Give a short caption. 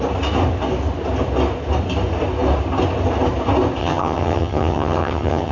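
Front-loading washing machine tumbling a wet load of bedsheets and towels in its drum: a steady low motor hum with irregular splashing and soft knocks of the laundry turning over.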